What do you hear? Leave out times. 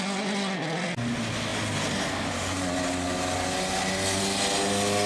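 Citroën C4 WRC rally car's turbocharged four-cylinder engine revving hard, rising and falling through quick gear changes as the car passes and slides through a corner.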